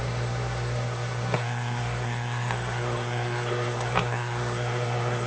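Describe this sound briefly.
Steady electrical mains hum, a low buzz with many evenly spaced overtones, with a couple of faint ticks.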